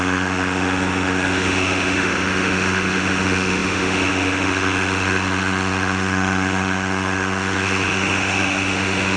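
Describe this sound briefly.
A gyrocopter's Subaru EA-81 flat-four engine, driving the pusher propeller through an NSI gearbox, holding a steady cruise drone with wind rush.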